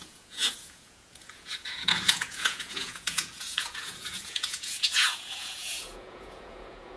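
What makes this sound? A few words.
tape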